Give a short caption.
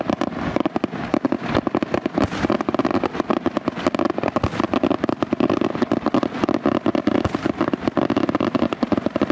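Daytime fireworks display: aerial shells bursting in a dense, continuous barrage of rapid bangs and crackling, with a few louder single bangs standing out above the rest.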